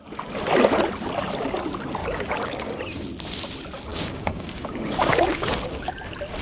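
Creek water sloshing and splashing around the legs of someone wading, with louder surges about a second in and about five seconds in, and small clicks of gear in between.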